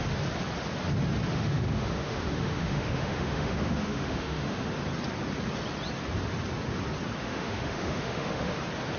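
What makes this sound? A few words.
rain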